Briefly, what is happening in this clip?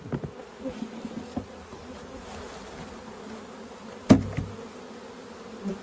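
Steady hum of many honeybees buzzing around an opened hive as bees are shaken off the frames. Scattered wooden knocks and clunks come from the frames and the hive lid being handled.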